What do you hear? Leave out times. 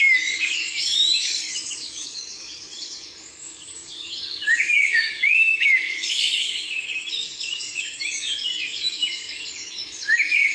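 Several songbirds singing at once.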